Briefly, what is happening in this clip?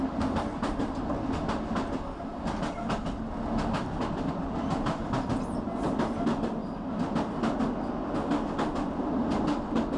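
Passenger train running on the rails, heard from inside a carriage.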